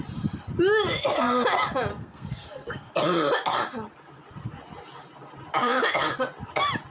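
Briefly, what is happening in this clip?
A woman coughing on purpose in about four separate bouts of harsh coughs, some of them voiced and strained.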